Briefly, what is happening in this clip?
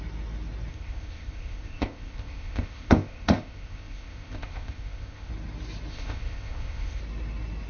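Headlight assembly being worked into its mounting on a Toyota Land Cruiser FZJ80 front end.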